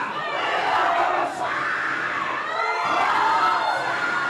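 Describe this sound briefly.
A church congregation shouting together, many voices overlapping at once and kept up loudly throughout.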